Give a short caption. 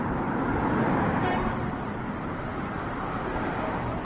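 City street traffic: motor cars passing on the road beside the path.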